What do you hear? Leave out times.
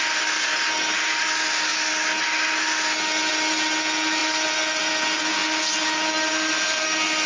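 Dremel rotary tool on a Sumpod CNC router running with a steady high whine while milling a part out of a sheet, its pitch shifting slightly a few times as the cutter's load changes. A steady rushing hiss from the cutting and a vacuum hose drawing off the chips runs beneath it.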